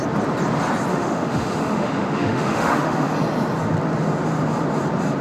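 Steady road and engine noise inside a moving car: tyres on the pavement with a low, even engine hum.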